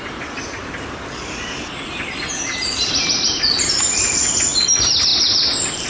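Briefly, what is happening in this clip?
Songbirds singing in woodland: a run of short, high, trilled phrases one after another, over a faint steady background noise.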